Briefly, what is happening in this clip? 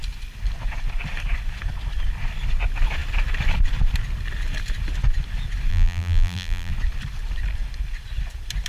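Mountain bike riding fast down a dirt trail: a constant low rumble of wind and trail vibration on the camera microphone, broken by sharp knocks as the bike hits bumps.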